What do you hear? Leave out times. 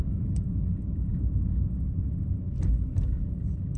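Car driving along a city street: a steady low rumble of engine and tyres.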